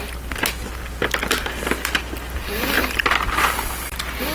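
Plastic snack pouch crinkling as it is handled, with crisp clicks of crunchy freeze-dried mango slices being chewed, the clicks thickest in the first two seconds.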